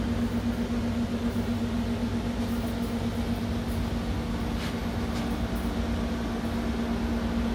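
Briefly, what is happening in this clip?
Steady machine hum with one constant low tone over a even background noise, like a running fan or room appliance, with a couple of faint clicks.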